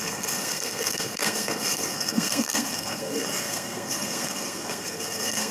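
Bubble wrap and packing wrap rustling and crinkling as an item is unwrapped by hand, with a few sharp crackles, the loudest about a second in and again near two and a half seconds in.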